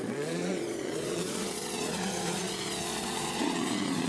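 Dirt bike engines revving, several at once, their pitch rising and falling as the riders work the throttle.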